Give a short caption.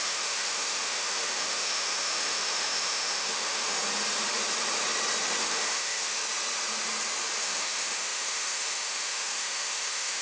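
Fairchild J44 turbojet engine running steadily on a test stand: a loud, even rush of air and exhaust with a high turbine whine.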